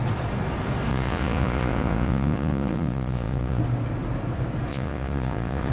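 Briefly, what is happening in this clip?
Street traffic: a car drives past.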